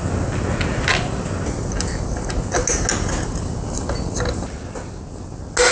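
Steel wrenches clinking faintly against the camshafts and each other as they are fitted. About five and a half seconds in, locking pliers clamp the two wrenches together with a sharp metallic snap and a brief ring.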